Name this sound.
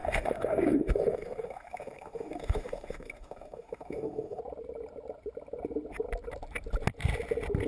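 water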